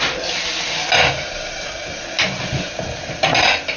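Metal spoon clinking and scraping against a metal cooking pot as cooked rice is scooped, about five sharp clinks with the loudest near the end.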